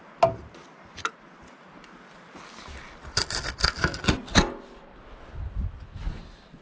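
Metal hand tools clinking and clattering on the steel track shoes as they are picked up and set down: two sharp clinks in the first second or so, then a quick run of rattling clinks near the middle, and a few soft low thuds after.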